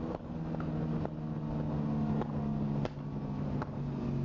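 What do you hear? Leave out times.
Motorcycle engine running under way, revs climbing and dropping back again and again as it accelerates and changes gear.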